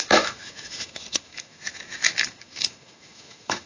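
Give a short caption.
Small printed wrapper from a Kinder Surprise toy torn open and crinkled by hand.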